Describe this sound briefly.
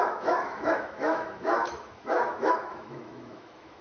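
German Shepherd barking reactively at another dog.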